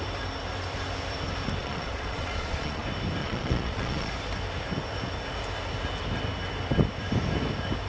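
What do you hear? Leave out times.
A passenger train hauled by a WP-class steam locomotive pulling away: a steady rumble and hiss of the moving train.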